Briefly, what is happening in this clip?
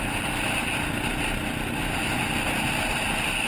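Honda Recon ATV's single-cylinder engine running steadily as the quad travels over rough ground, with wind noise on the helmet-mounted microphone.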